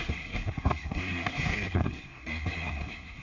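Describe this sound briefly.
KTM 300 two-stroke enduro bike engine revving up and down as the bike is ridden hard along a rough trail, with frequent sharp knocks and rattles from the bumps.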